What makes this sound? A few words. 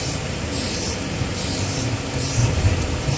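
spray paint can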